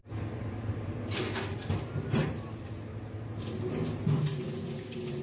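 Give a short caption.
Tap water running into a sink over cutlery, with metal spoons and forks clattering against each other a handful of times. A steady low hum runs underneath.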